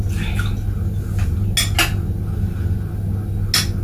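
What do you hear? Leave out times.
Metal spoon clinking against a ceramic teacup and cereal bowl.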